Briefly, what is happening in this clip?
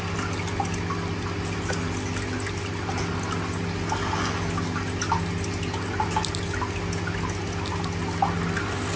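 A steady low hum with several pitches under faint, irregular small ticks and drips.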